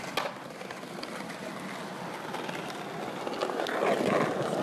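Skateboard trick on a stone ledge: one sharp clack of the board striking the ledge about half a second in, then steady skateboard wheel rolling noise over paving that grows louder near the end.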